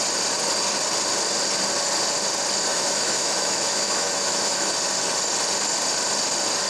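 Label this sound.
hum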